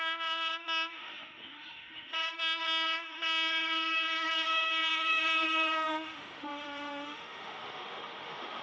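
Indian Railways WAP4 electric locomotive sounding its horn at speed: a string of short toots, then a long blast of nearly three seconds. The horn's pitch drops as the engine passes, about six and a half seconds in, and a shorter, lower blast follows. Then come the rushing noise and wheel clatter of passenger coaches going by at speed.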